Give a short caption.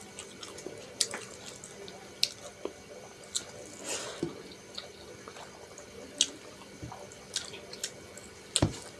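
Close-miked eating by hand: wet squelching of rice and curry being mixed with the fingers on a steel plate, with chewing and lip smacks, heard as many sharp, irregular clicks.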